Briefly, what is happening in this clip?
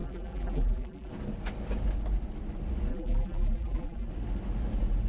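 A car driving on wet roads in heavy rain: a steady low rumble of engine and tyre noise, with a few sharp ticks scattered through it.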